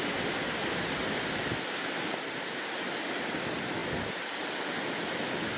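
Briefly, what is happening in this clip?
Burney Falls, a tall waterfall of many streams falling into a pool, rushing steadily.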